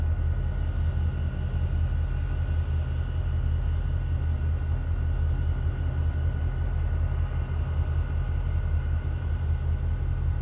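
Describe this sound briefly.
EMD diesel locomotives idling: a steady, unbroken low engine rumble with a faint constant whine above it.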